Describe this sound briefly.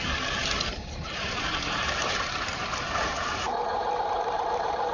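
Small electric motors of radio-controlled model construction machines whining.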